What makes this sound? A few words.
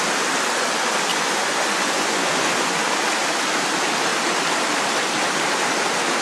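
stream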